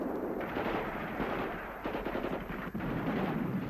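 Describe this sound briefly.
Battle gunfire.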